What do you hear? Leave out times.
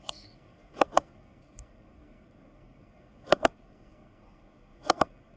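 Computer keyboard keystrokes and mouse clicks: short irregular runs of key taps and several single sharp clicks.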